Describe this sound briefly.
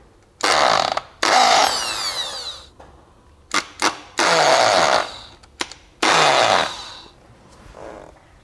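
Electric drill with a small bit boring pilot holes for wood screws into an MDF speaker mounting ring.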